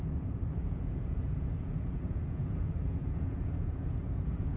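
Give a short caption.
Steady road and engine rumble heard from inside a car cabin driving at highway speed.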